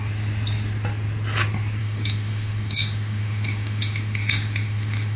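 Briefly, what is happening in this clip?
Irregular sharp metallic clicks, about ten, from an adjustable spanner being handled and a cassette lockring tool being fitted into its jaws, over a steady low hum.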